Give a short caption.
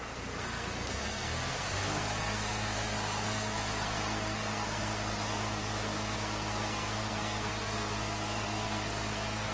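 Engine of an aerial work platform running steadily with a low hum.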